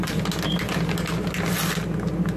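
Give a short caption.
Plastic bag of shredded mozzarella crinkling and rustling as a hand reaches in and sprinkles cheese, in two bursts.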